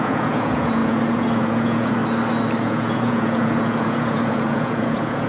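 Grooming scissors snipping a few times in the hair of a small dog's foot, cutting a sticker out of the fur, as short sharp metallic clicks over a steady low hum.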